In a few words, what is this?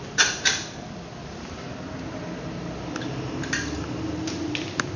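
hand tools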